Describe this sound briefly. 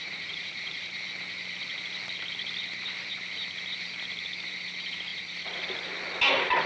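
Steady chorus of crickets chirping.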